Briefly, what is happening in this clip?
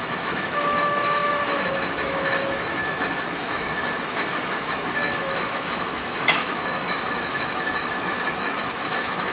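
Belt-driven cotton spinning frames running.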